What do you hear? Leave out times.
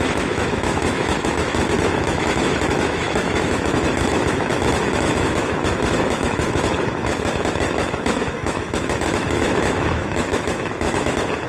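Aerial firework shells bursting in a rapid, continuous barrage of bangs and crackling.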